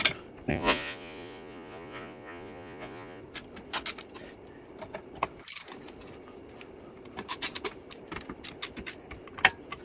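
Light metal clicks and taps of a hand screwdriver, screws and a steel rack-ear bracket being fitted to the metal case of a Soundcraft Ui24R mixer. Two sharper knocks come within the first second, then scattered clicks, with a quick run of small clicks near the end.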